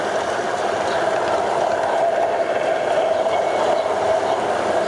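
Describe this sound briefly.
G-scale model locomotive running along garden track: a steady whirring drone from its electric motor and gearing, with the wheels rolling on the rails.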